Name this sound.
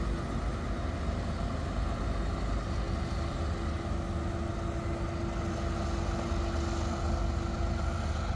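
diesel locomotive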